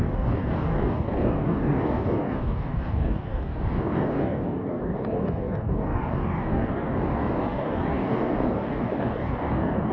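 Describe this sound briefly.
Loud, steady rush of wind buffeting the microphone during a paraglider flight, the airflow noise fluctuating unevenly.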